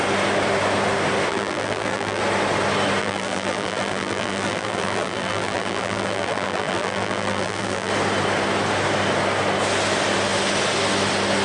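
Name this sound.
factory machinery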